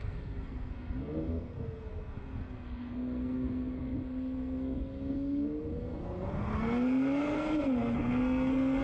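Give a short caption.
Car engine climbing mountain hairpins, its revs rising and falling through gear changes and throttle lifts.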